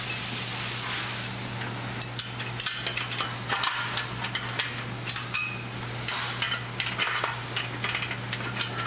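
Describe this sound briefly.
Aluminium frame sections of a modular platform being handled and pinned together.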